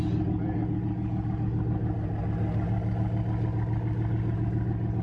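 Bugatti Vision GT's engine idling steadily, an even low drone from its exhausts with no revving.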